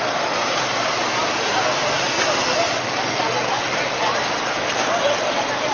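Busy street ambience: a steady hum of motor traffic with people's voices in the background.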